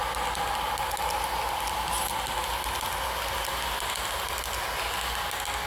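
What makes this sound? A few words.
model train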